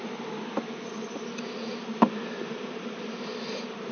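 Honey bees buzzing around an open hive in a steady, dense hum. Two light clicks cut through it, the sharper and louder one about two seconds in.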